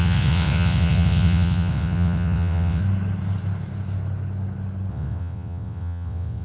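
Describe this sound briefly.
Pickup truck driving past on the road.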